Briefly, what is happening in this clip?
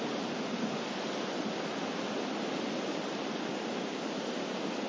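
Ocean surf breaking on a sandy beach: a steady, unbroken wash of waves.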